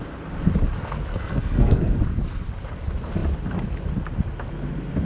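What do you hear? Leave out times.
Wind buffeting the microphone of a camera on a slow-moving vehicle, a gusty low rumble over the vehicle's running noise.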